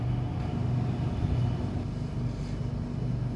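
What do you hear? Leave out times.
Waratah double-deck electric train slowing into the platform, its traction motors whining with a pitch that falls as it slows.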